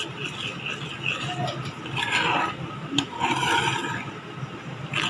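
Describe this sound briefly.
Steel ladle stirring in a stainless-steel pan, clinking and scraping against its bottom and sides in irregular strokes.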